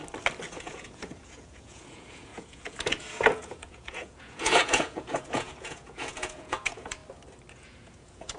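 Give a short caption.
Gloved hands working a wiring connector off a plastic fuel pump assembly: irregular small plastic clicks and scratching.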